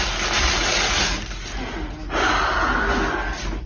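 Rustling of packaging as plant cuttings are unwrapped and handled, in two long stretches with a short break a little past the halfway point.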